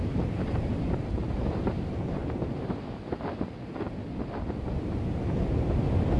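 Wind buffeting the microphone: a steady low rumble with faint scattered crackles.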